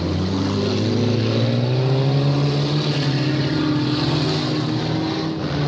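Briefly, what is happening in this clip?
Several demolition-derby car engines revving and running at once, their pitches rising and falling as the cars accelerate and back off.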